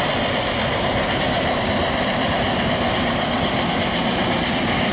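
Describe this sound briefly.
Train running, with a steady dense noise throughout.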